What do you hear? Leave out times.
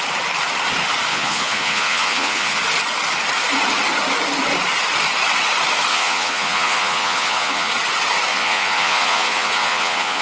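3½-inch gauge live-steam model of a BR Standard Class 9F 2-10-0 running on its track: a steady hissing running noise of steam and wheels on the rails.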